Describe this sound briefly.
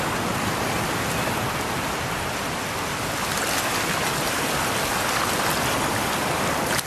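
Sea waves washing in against the shore in a continuous rushing surf, the sound swelling and easing gently as each wave comes in and drains away.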